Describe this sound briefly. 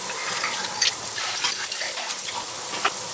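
Kitchen tap running into a stainless steel sink while a cup is rinsed under it, with short clinks.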